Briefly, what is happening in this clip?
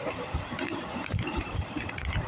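Running noise of the moving Dadar–Hubballi express passenger train, with a steady hiss under a string of irregular low thuds and scattered sharp clicks and rattles.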